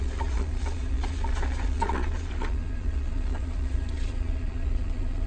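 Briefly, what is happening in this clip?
Pickup truck engine idling steadily throughout, a constant low hum. Brief indistinct voices and handling noises now and then.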